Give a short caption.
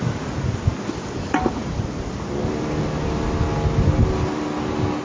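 A beagle puppy nosing and tugging at a plastic food wrapper in dry grass: scattered crinkles and crackles.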